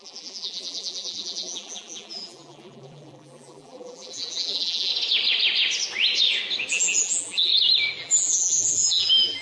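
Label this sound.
bird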